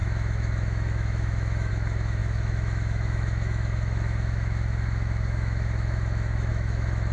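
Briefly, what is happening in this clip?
Triumph Bonneville T120's parallel-twin engine running steadily under way at a cruising pace, heard from the rider's position.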